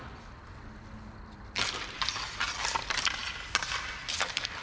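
Roller hockey play: a quick run of sharp clacks and cracks from sticks and puck, starting about two seconds in after a quieter stretch.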